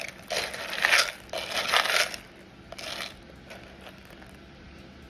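Dry Peruvian beans rattling and scraping as a hand sifts and pushes them around: three bursts in the first two and a half seconds and a short one about three seconds in.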